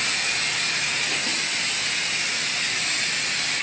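Permethrin clothing-repellent spray hissing steadily onto fabric in one continuous burst, cutting off just before the end.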